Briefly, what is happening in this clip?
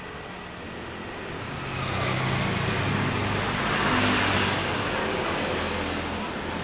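Street traffic with engines running.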